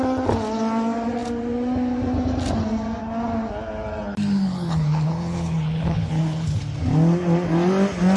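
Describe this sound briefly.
Ford Escort rally cars' engines revving hard. The pitch climbs and drops again and again through gear changes and lifts, with louder swells as each car passes close.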